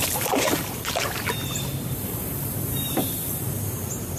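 Hooked fish splashing and shaking off water as it is lifted out beside a canoe, a few quick splashes in the first second, then a single sharp knock.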